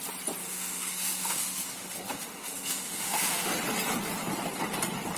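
Komatsu hydraulic excavator's diesel engine running steadily, with rock clattering in the bucket. The clatter grows louder in the second half as the bucket tips its load of rock into a dump truck.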